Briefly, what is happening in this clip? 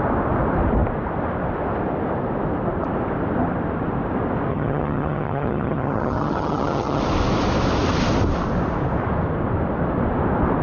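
Steady, loud rushing of whitewater on a steep creek.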